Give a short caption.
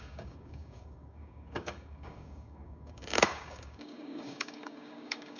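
Plastic clicks from a Panasonic RX-D10 boombox being handled.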